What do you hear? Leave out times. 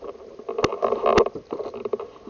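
ATV driving through a muddy, water-filled rut and up a rough dirt trail.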